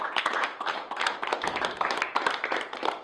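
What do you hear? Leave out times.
A small group of people clapping.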